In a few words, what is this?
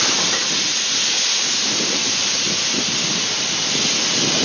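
steam locomotive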